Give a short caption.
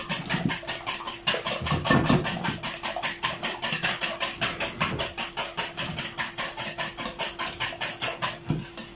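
Wire whisk beating a sauce in a mixing bowl.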